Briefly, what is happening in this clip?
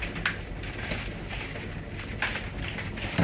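Wicker wastebasket knocking and scraping over tile floor and doormat as a bull terrier puppy shoves it along with its head, with about five sharp knocks.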